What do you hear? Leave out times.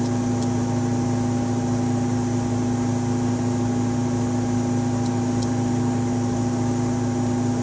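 Two stepper motors driven at 2 A RMS on a slow move, with a small 40 mm cooling fan, giving a steady hum of several fixed tones.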